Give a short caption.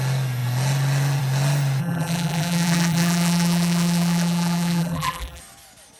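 Ford Galaxie doing a burnout.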